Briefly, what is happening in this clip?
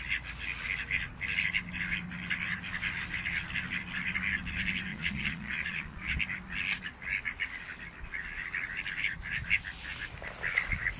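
A flock of mallard ducks quacking and chattering, many short calls in quick succession, over a low steady rumble.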